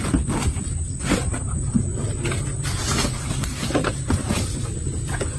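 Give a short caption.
Scattered short knocks and light splashes from hands working in the water at the side of a small boat, over a steady low rumble and a thin steady high whine.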